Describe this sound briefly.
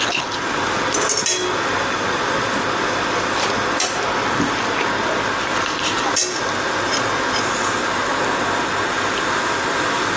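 Scattered sharp clinks and taps from a stainless steel serving bowl being handled.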